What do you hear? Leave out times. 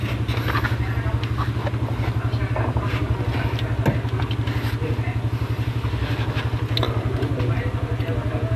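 Suzuki APV engine idling steadily.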